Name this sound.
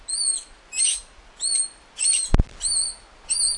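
rifle shot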